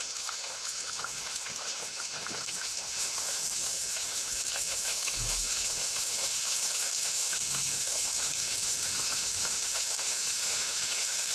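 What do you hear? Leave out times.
Squares of dough deep-frying in hot oil in a pot.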